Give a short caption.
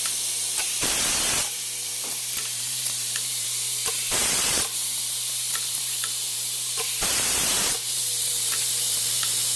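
Automatic christmas-tree fastener feeder with a vibratory bowl running: a steady low hum under a constant high hiss of compressed air.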